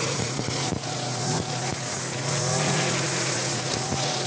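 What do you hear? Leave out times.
Two-stroke brush cutter (Europa Hilt EH4300 / TB43) running at high throttle, its trimmer head whipping 2.4 mm nylon line through thick grass.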